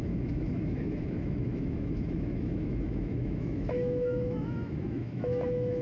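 Steady low roar of a Boeing 737's jet engines and rushing air, heard inside the passenger cabin during the descent to land. Two short steady tones sound about four and five and a half seconds in.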